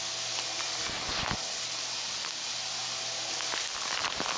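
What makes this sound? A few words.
vacuum cleaner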